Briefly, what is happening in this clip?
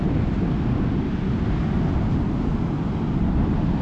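Surf breaking and washing on the beach, a steady rushing with slow swells, mixed with wind rumbling on the microphone.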